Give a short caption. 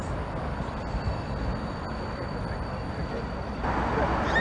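Siemens ULF low-floor electric tram passing: a steady low rumble of wheels on rail.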